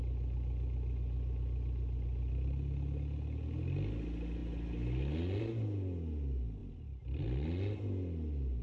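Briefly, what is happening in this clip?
Audi A4 Avant with a swapped-in VW ALH 1.9 TDI four-cylinder turbo diesel, heard at the tailpipe.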